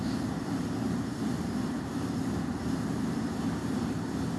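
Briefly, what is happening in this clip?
Steady mechanical drone of running machinery.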